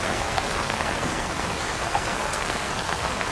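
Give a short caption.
Steady rain falling on an umbrella canopy: an even, unbroken hiss of many drops, with no change in strength.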